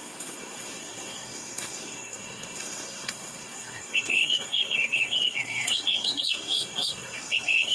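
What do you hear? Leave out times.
Oriental magpie-robins singing.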